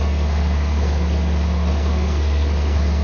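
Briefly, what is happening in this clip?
Large band sawmill running with a loud, steady low hum as its blade rips lengthwise through a big hardwood slab.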